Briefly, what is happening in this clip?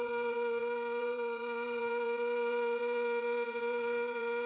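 Sentry 10V outdoor warning siren sounding a steady alert signal: a loud, held multi-note chord.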